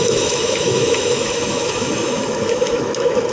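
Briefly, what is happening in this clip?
Scuba diver breathing through a regulator, heard underwater.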